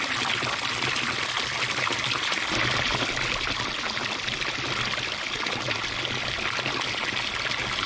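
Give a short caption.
A steady stream of water pouring from a metal spout into a stone trough, splashing into the water pooled in it.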